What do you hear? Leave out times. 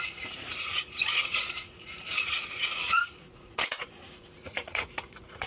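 Pliers gripping and twisting a corroded rod on a mud-encrusted brass lamp part: grating metal-on-metal scraping and clinks in two long stretches.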